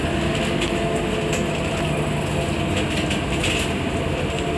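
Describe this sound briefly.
Scania N230UD double-decker bus's five-cylinder diesel engine and drivetrain, heard from the upper deck while the bus is under way.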